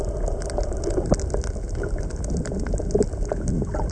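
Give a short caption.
Underwater reef ambience picked up by a camera below the surface: a steady low rumble of moving water with many scattered sharp clicks and crackles.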